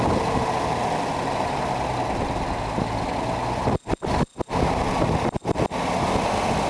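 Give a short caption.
GMC cabover semi tractor's diesel engine running as the truck creeps up onto a trailer, mixed with heavy wind buffeting the microphone. The sound cuts out briefly several times.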